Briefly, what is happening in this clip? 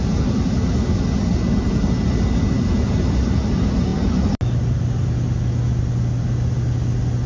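Cabin noise of a small high-wing propeller plane in flight: a loud, steady engine and propeller drone with a strong low hum.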